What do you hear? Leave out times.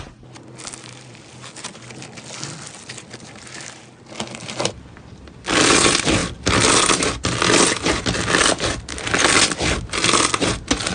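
Hands squeezing slime.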